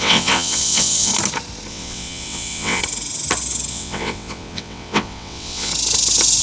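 Hose fittings on an automatic dog waterer's float valve being handled and tightened by hand: scattered small clicks and knocks, with a brief rustling hiss near the end.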